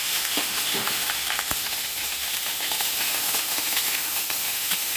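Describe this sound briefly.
Ginger frying in oil in a wok, with a metal spatula scraping and clacking against the pan.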